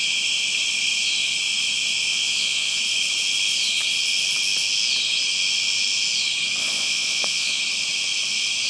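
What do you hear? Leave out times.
Steady chorus of insects in the woods.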